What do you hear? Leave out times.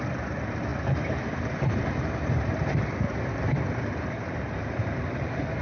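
Heritage diesel multiple unit passing slowly: a steady rumble, with its wheels knocking over rail joints in pairs several times.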